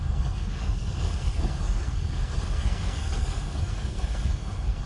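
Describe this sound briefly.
Steady low rumble of a car's tyres and engine heard from inside the cabin while driving slowly.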